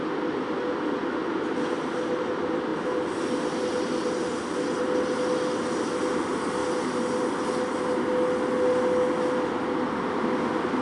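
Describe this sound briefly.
VL80-series two-section AC electric freight locomotive and its train passing close, wheels clattering over rail joints under a steady electric hum.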